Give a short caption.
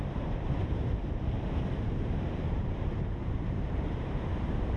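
Wind and road noise from a moving car, rushing over a car-mounted camera's microphone.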